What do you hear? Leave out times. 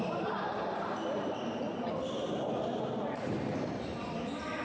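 Badminton rally in a large echoing hall: shuttlecock hit back and forth with rackets and players' feet striking the court, with people's voices calling out over it.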